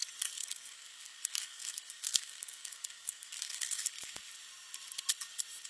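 Irregular small clicks and taps of steel nuts being spun off the bolts of a 3D-printed mould by hand and set down on a cutting mat, along with handling of the mould.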